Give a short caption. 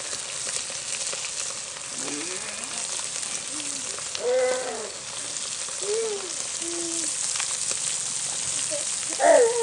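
Hot oil sizzling steadily in a pan as food fries, with a few brief snatches of voices over it.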